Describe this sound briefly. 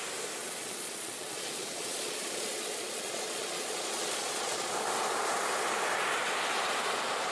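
Ocean surf breaking on a beach.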